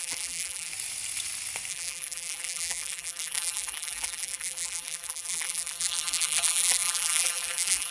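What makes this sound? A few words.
frying bacon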